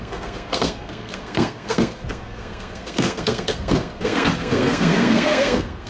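Large cardboard shipping box handled on a concrete floor: a series of sharp knocks and thuds, then a longer scraping, rustling stretch as its plastic packing straps are cut and pulled off.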